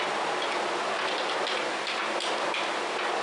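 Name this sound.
clicks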